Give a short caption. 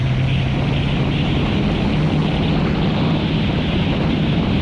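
Kawasaki Z750 inline-four engine running under way at a fairly steady speed, its note stepping up and down slightly, under heavy wind rush.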